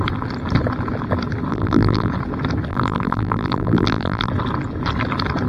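Dishwasher in its wash cycle, heard from inside the tub: water spray splashing and pattering on the dishes and racks, with a steady low rumble underneath. The spray swells about once a second.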